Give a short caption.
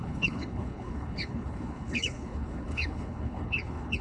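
Birds chirping: scattered short, high chirps with two quick runs of falling notes, over a steady low rumble.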